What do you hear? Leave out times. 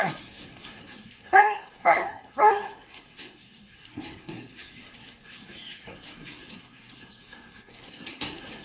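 A Belgian Malinois yelping in short, high cries while held down for a microchip implant.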